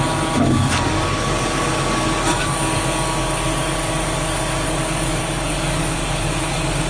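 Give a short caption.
Tractor engine running steadily.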